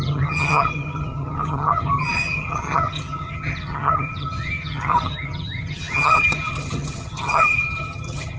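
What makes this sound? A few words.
bird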